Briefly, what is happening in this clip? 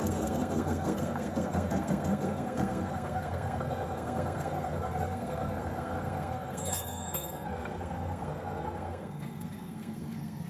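Metal lathe running with a crankshaft spinning in its chuck while a cutting tool turns down the crankshaft's end journal.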